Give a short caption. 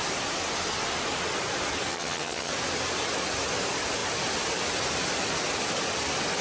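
Steady heavy rain falling, an even hiss with no single drops standing out.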